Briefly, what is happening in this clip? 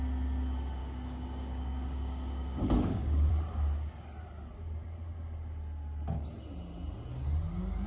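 Autocar ACX front-loader garbage truck running.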